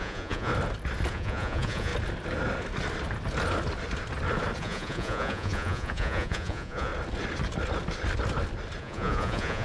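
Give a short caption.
Mountain bike ridden down a dirt trail: continuous rattling and clatter from the bike over rough ground, over a low rumble.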